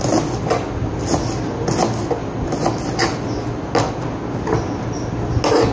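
Kitchen knife chopping red onion on a cutting board: irregular knocks of the blade on the board, one or two a second, the loudest few near the end.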